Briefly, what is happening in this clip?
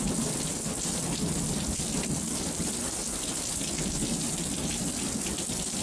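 Thunderstorm: steady rain falling.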